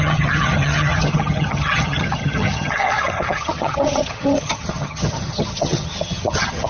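Hens clucking around a plastic poultry waterer while water is poured into it from a bucket, the pouring in the first few seconds; short clucks come more often near the end.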